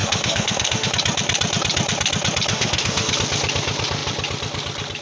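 Nayab SD 20 hp single-cylinder diesel engine running steadily, driving a water pump by flat belt, with a rapid, even firing beat. It grows fainter over the last two seconds.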